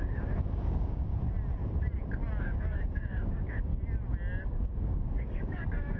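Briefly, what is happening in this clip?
Loud, steady wind rushing over the camera microphone of a paraglider in flight.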